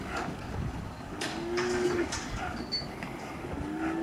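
Holstein cattle mooing: one steady moo of about a second in the middle, and another starting near the end, over a continuous background rustle.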